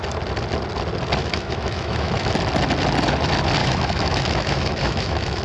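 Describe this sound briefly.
Ride noise from an Unagi electric scooter moving along a street.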